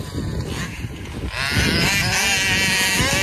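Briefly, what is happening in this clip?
Two-stroke engines of large-scale gas RC cars being driven hard, revving up and down as they pass. There are several loud passes.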